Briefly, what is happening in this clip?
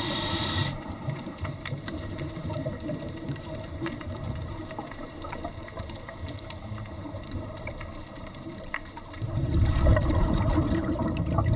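Scuba diver breathing on a regulator underwater: the hiss of each inhalation alternates with louder, low bubbling on exhalation.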